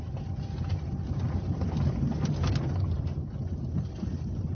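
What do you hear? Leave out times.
Car moving at low speed, heard from inside the cabin.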